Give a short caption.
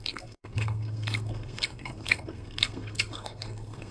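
Close-miked chewing and wet mouth clicks of a person eating rice and chicken curry, with fingers squishing and mixing rice in the curry on a steel plate. The sound is a dense, irregular run of short wet clicks.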